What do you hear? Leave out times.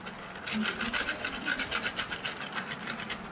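Plastic spice packet crinkling and rustling as it is shaken and squeezed to empty masala powder into a bowl.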